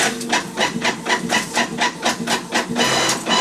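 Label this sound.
machine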